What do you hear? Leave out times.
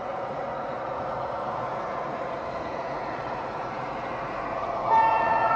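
DCC sound decoder in a model Irish Rail 141 class diesel locomotive, playing through small sugar-cube speakers. Its diesel engine sound runs steadily and grows slightly louder as the model approaches.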